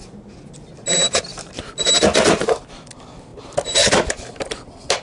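Metal latch hardware on a plywood box being worked by hand: three short runs of sharp clicks and knocks, some with a brief high metallic ring, and a single click near the end.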